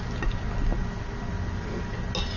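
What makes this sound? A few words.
cutlery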